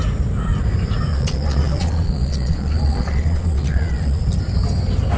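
Eating sounds of hands mixing rice and fish curry and people chewing, heard as scattered small clicks over a steady low background rumble. Birds and insects call faintly in the background.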